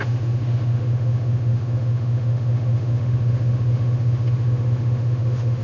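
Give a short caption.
Steady low rumble of an idling truck engine, heard from inside a truck's cab.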